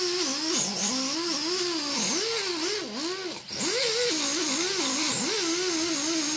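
Ingersoll Rand 90-degree air tool buffing a cast-iron manifold gasket surface with light pressure. Its whine sags in pitch each time the pad bites and recovers as it eases off, with a short let-up about three and a half seconds in.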